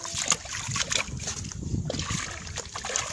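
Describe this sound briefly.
A hoe chopping into wet mud and dragging it, with water sloshing and splashing around the digger's legs: a string of irregular wet thuds and knocks.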